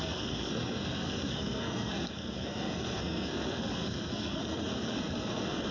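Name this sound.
train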